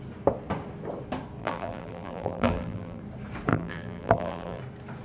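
Wooden rolling pin knocking against the rim of a metal baking tray as it presses a sheet of dough over the tray. About nine sharp knocks come at irregular intervals.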